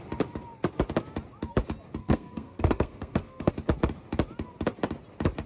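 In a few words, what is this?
fireworks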